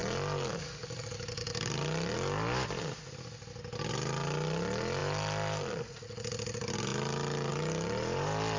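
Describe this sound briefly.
Rock buggy's engine revved again and again in short bursts.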